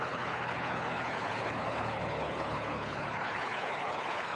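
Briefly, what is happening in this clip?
A car's engine and road noise, steady.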